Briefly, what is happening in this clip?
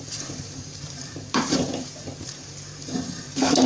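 A spatula stirring and scraping thick moong dal paste around a metal kadai as the paste is roasted dry over the flame, with a light sizzle.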